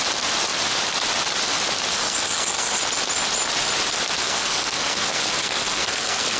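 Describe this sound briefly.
Steady rain with an even patter of drops: the rain ambience of the raining variation of visionOS's Mount Hood environment.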